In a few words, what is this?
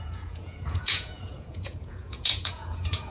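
handling clicks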